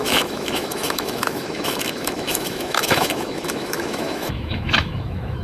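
Hands prying and pulling a 1979 Mercedes W116 centre-console switch panel out of the dashboard: rustling and scraping with scattered light clicks. There is one sharp click about three seconds in and a smaller one about two seconds later.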